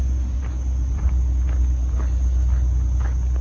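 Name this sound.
footsteps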